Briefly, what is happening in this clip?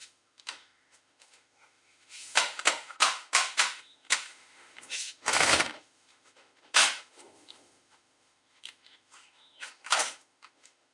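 Plastic snap-fit clips of an HP notebook's keyboard deck cracking loose one after another as it is pried off the base. The clicks and snaps come irregularly, in quick dense runs with quieter gaps between.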